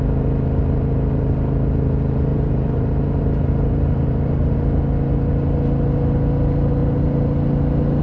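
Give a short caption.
Exhaust of a Honda Africa Twin CRF1100L's parallel-twin engine while riding: a steady cruise with the note slowly rising.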